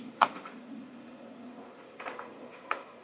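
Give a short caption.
Light clicks and taps of small plastic and foam parts being handled and pressed together on a workbench while fitting RC-plane control horns.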